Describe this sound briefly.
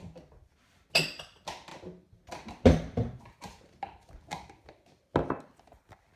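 Irregular knocks and taps of objects being handled and set down.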